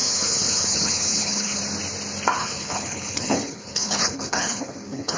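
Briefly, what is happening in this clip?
Potato and paneer pieces sizzling steadily as they fry in oil in a metal kadai.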